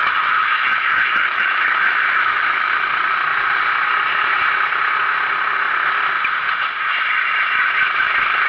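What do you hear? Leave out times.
Sodi RT8 rental kart's 390cc four-stroke engine running at racing speed, picked up by an onboard camera mounted on the kart.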